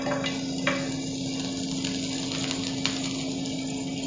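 Chopped ginger and garlic sizzling in hot oil in a frying pan, starting the moment they are tipped in, with a few sharp pops.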